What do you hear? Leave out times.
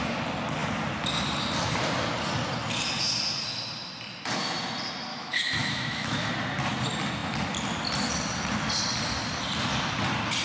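Basketball game noise in an echoing gym: the ball bouncing on the hardwood floor in repeated thuds, with short high sneaker squeaks over a steady din.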